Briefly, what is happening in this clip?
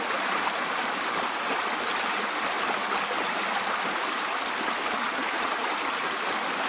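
Spring floodwater from a karst underground river that has come to the surface.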